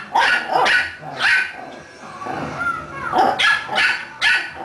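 Puppy barking in short, sharp yaps about half a second apart: four barks, a pause of nearly two seconds, then four more.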